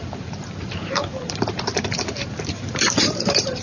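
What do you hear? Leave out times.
A person eating Shin Ramyun noodles and kimchi.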